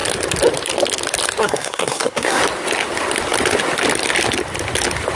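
Crinkling plastic snack-chip packet being pulled open and handled, a dense run of irregular crackles.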